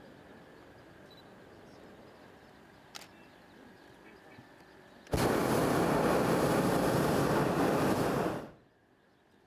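Hot-air balloon's propane burner firing in one loud blast of about three and a half seconds, cutting in suddenly a little past halfway and dying away quickly. Before it there is only a low, steady background with one short click.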